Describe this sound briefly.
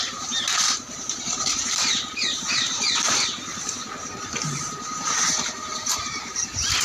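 Goats tugging at and chewing a hanging bundle of fresh leafy branches: irregular rustling and snapping of leaves and twigs with chewing, over a faint steady high whine.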